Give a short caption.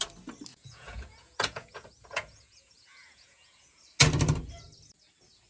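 Knocks and clunks of a JCB 3DX backhoe loader's cab being worked by hand, with no engine running.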